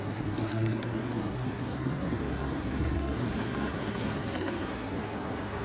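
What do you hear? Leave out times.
Steady low rumble of road traffic.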